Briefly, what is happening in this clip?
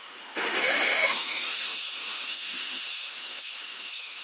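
Grinding wheel running against a steel knife blade.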